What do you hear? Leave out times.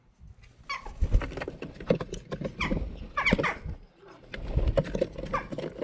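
Jackdaws at a wooden feeder table, close to the microphone: bursts of wing flapping and scrabbling on the wood, with short harsh calls.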